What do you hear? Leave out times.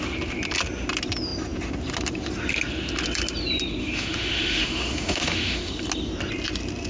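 Irregular small clicks and crackles of adhesive tape and little plastic guides being peeled off a screen protector on a car's touchscreen, fingers working against the screen.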